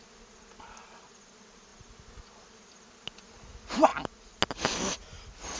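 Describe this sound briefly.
Honeybees buzzing in a steady hum around a comb swarming with bees, held in the hand.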